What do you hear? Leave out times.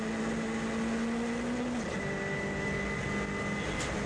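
Renault Twingo R2 rally car's 1.6-litre four-cylinder engine running hard, heard from inside the car at speed on gravel; its note holds near one high pitch, with short dips and rises several times at gear changes and lifts. A thin steady whine runs alongside, and gravel clicks against the car now and then.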